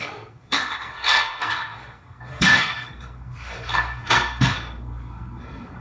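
Loaded barbell brought down from overhead and set on the floor, with a series of clanks and knocks from the bar and weight plates. The loudest is a heavy thud about two and a half seconds in as it lands, followed by a few lighter knocks before it settles.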